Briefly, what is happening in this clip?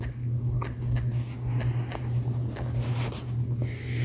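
Steady low electrical hum with faint, irregular clicks of typing on a phone's touchscreen keyboard.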